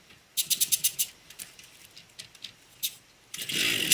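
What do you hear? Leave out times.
Pedal-starting a freshly restored Jawa Stadion S22 moped's small two-stroke single-cylinder engine.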